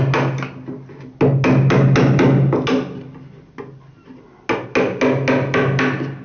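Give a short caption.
Small hammer tapping tiny nails into the wooden frames of a model boat hull, in quick runs of light taps with short pauses between them.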